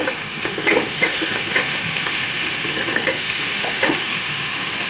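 Raw potato slices dropping into hot oil with frying onions, the oil sizzling steadily, with a few short knocks as handfuls of slices land in the pot.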